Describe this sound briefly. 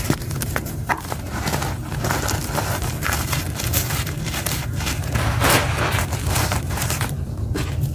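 Hands squeezing and crumbling dry lumps of charcoal into grit: a continuous gritty crunching and crackling, with frequent sharp snaps as pieces break.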